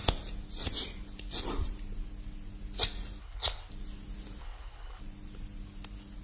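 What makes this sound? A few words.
carving knife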